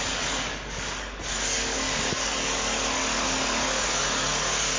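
A hand-held power tool's motor running: two short bursts, then a steady run of about five seconds with a constant hum under a loud hiss, cutting off just after the end.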